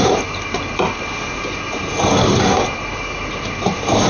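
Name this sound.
utility knife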